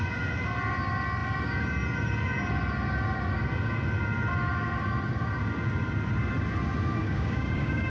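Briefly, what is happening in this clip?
Ambulance two-tone siren alternating steadily between a high and a low note, over road traffic noise.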